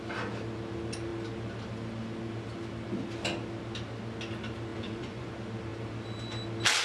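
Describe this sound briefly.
Cordless impact wrench run in short bursts to tighten the bolts of an ATV's rear axle carrier.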